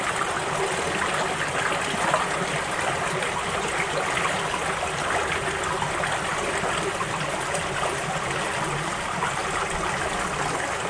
moitzfeld, haus hardt. small stream
a small stream in a small valley by a forrest in the wintertime
soundmap nrw - topographic field recordings and social ambiences